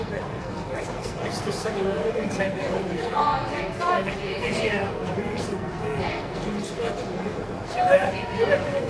Hawick, Scottish Borders, UK - Hawick Common Riding - mounted horse procession
This is a part of the Hawick Common Riding Festival in which a giant horse procession around the town takes place. In Hawick, they take horse poo very seriously indeed, and in fact immediately after the horses have passed, a massive sweeping machine enters the town to tidy away all the dung IMMEDIATELY.
Recorded with Naiant X-X microphones and Fostex FR-2LE, microphones held at around horse ankle level, about 5m away from the actual horses.
Scotland, United Kingdom, 7 June 2013, 08:30